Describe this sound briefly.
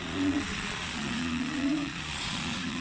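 Drift cars' engines revving up and down over and over on the throttle, with tyres skidding underneath.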